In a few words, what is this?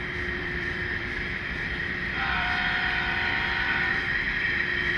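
model train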